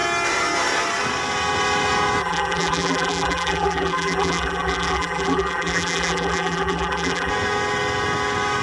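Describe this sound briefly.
A bus's multi-tone air horn sounding continuously as a held chord, over the bus's engine and road rumble.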